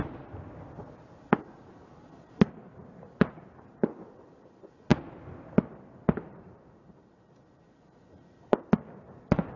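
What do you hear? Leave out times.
Fireworks going off.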